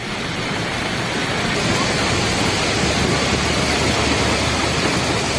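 Steady, loud rushing of floodwater flowing along a waterlogged street, starting suddenly at the beginning.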